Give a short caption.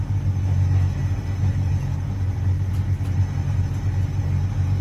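Hotpoint Reversomatic 9327 vented tumble dryer running, its motor and drum giving a steady low hum and rumble with a few faint ticks.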